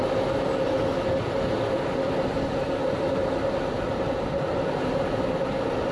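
Wind and road noise picked up while riding a road bike: a steady rushing rumble with a constant hum running through it.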